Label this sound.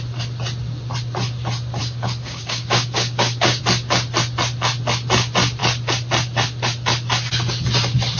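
paintbrush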